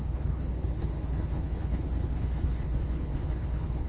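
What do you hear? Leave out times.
Diesel locomotive running along the line, a loud steady low rumble heard from on board.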